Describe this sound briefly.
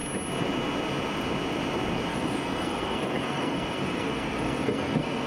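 R32 subway train running on the track: a steady noise of wheels on rails and car equipment.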